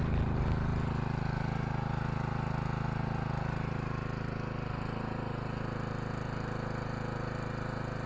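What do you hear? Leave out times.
Honda GX200 petrol generator engine running steadily with a constant hum.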